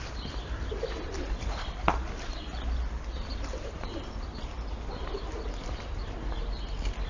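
Pigeons cooing in soft low calls several times, over steady street ambience, with one sharp click about two seconds in.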